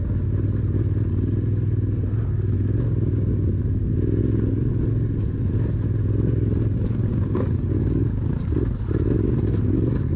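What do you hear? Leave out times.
Yamaha Ténéré 700's parallel-twin engine running through a Yoshimura slip-on exhaust as the bike rides a rough gravel trail, at steady moderate revs.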